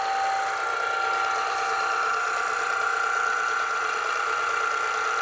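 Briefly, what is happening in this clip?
Wilton Arboga A2608 gear-head drill press spindles running under their 1-horsepower motors with a steady gear whine.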